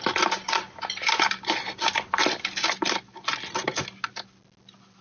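Scissors cutting open a thin plastic Lego minifigure blind bag: a quiet run of short, crisp snips with crinkling of the packaging, stopping about four and a half seconds in.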